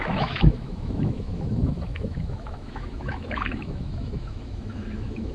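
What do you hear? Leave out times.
Canoe paddle strokes.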